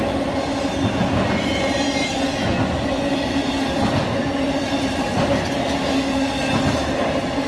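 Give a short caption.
Intermodal container freight train passing close by: a steady rumble of railcars with regular clacking of wheels over the rail joints.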